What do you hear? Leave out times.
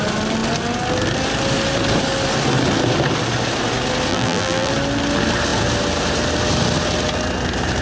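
Takeuchi TL12R2 compact track loader running a forestry mulcher head, the engine and spinning mulcher drum working under load as it grinds into brush and shreds branches. The machine's whine wavers up and down in pitch as the load on the drum changes.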